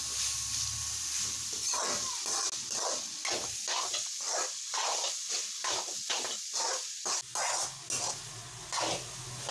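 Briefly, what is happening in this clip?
Beef fry with grated coconut sizzling in a metal pan while a steel spoon stirs and scrapes the pan in quick repeated strokes, keeping the masala from sticking to the bottom.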